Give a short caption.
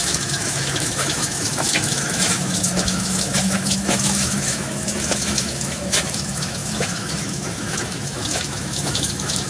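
Water running and splashing, with many small drips and crackles.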